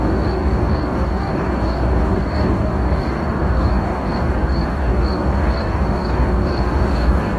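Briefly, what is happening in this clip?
Lakeshore outdoor ambience: a steady low rumble.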